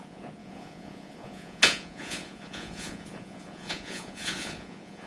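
Kitchen knife cutting a red pepper on a plastic chopping board: one sharp knock of the blade on the board about two seconds in, then several lighter cutting taps at uneven intervals.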